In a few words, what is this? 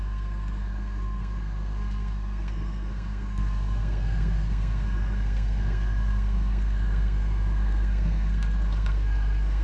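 motor hum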